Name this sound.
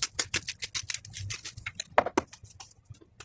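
pepper grinder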